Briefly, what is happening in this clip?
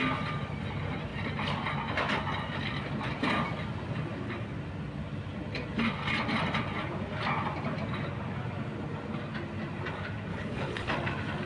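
Kobelco hydraulic excavator's diesel engine running steadily as it digs and swings a load of river stones, with a handful of sharp clanks and rattles from the steel bucket striking and scraping rocks.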